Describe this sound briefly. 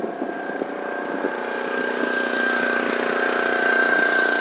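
A small boat's engine running out on the lake.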